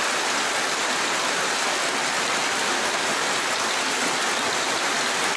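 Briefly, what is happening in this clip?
Steady, even hiss of running water.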